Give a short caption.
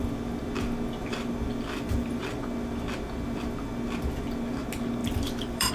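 Metal fork clinking and scraping in a glass bowl of cucumber slices in ranch dressing, with a few louder clinks, and soft chewing of cucumber between them. A steady low hum runs underneath.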